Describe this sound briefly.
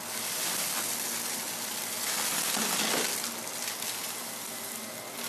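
Vacuum cleaner running over carpet with a steady motor hum, picking up dirt and debris that rattle and crackle through it.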